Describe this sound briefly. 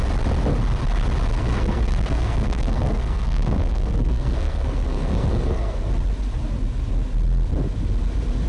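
2019 Suzuki Jimny's 1.5-litre four-cylinder petrol engine pulling the car along a rough dirt track, picked up by a microphone on the bonnet, with heavy wind buffeting and scattered knocks from the uneven ground.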